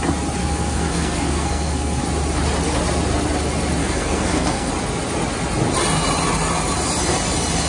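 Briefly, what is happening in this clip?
CNC band saw running and cutting through a stack of wooden boards.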